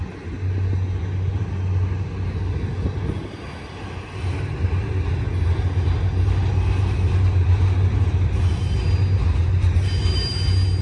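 Double-stack container train rolling past at close range: a heavy, steady low rumble of steel wheels on rail, growing louder about a third of the way through. Faint thin wheel squeal near the end.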